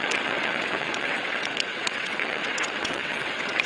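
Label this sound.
rain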